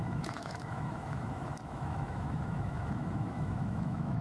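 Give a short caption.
Steady city traffic noise heard from a moving bike.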